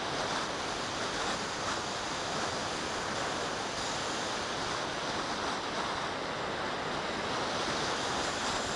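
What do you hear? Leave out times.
Steady rushing wind noise of air streaming past a model glider's onboard action camera in flight, with a faint high whistle that comes and goes a few times.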